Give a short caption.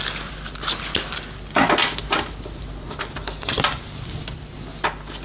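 Playing-card-sized oracle cards being handled on a wooden table: a scattered series of light clicks, taps and short swishes as cards are drawn from the deck and laid down.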